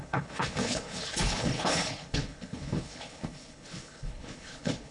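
A rapid, irregular flurry of knocks and thumps with some scuffling, densest in the first two seconds, then scattered knocks near the end.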